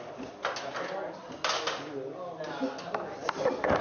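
A stepladder clattering and knocking as it is handled, with several sharp clanks, the loudest about one and a half seconds in, over murmuring voices.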